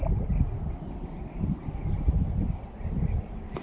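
Wind buffeting the microphone, a low, uneven rumble that rises and falls.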